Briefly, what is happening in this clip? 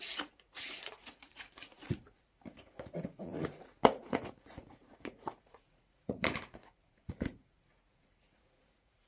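Irregular rustling and wiping as a mirror's glass is rubbed clean, with a few sharp knocks of handling.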